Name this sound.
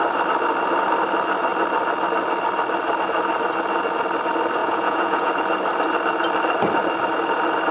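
coil winder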